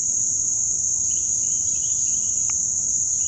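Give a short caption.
Crickets trilling in a steady, unbroken, high-pitched chorus.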